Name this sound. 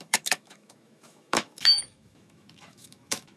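tool handling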